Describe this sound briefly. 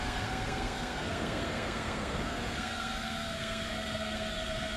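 FPV multirotor drone's electric motors and propellers whining, the pitch shifting with throttle.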